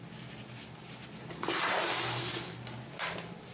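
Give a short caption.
Hands digging into and crumbling clumpy baking soda powder in a metal bowl.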